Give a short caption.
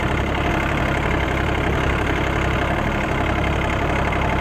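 John Deere 3036EN compact tractor's diesel engine running steadily while pulling a cultivator through the soil.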